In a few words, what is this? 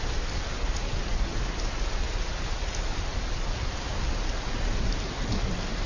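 rain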